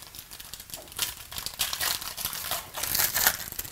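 Foil trading-card pack being torn open and crinkled by hand: a faint run of crackling tears starting about a second in, loudest near the end.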